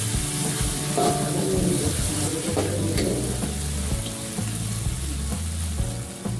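Ground spice paste sizzling as it fries in oil in an aluminium wok, with a metal spatula stirring and scraping against the pan, clicking a few times in the first half. The paste is being sautéed until cooked before water is added.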